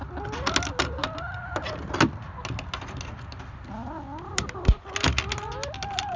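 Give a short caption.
Hens clucking and calling inside a wire-mesh coop, with repeated metallic clicks and rattles from the coop door's hasp latch and clip being unfastened.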